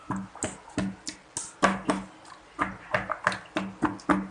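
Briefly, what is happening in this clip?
Metal spoon clinking against a plastic bowl and squelching through raw chicken pieces in wet batter marinade.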